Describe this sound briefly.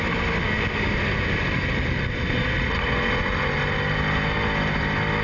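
Twin-cylinder race motorcycle engine run hard, heard from on board with heavy wind rush; its pitch climbs and drops several times as the bike accelerates and slows for corners.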